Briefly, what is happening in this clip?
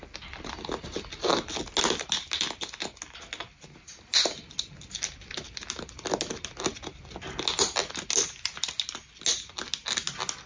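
Scarlet macaws crunching and cracking snack food with their beaks.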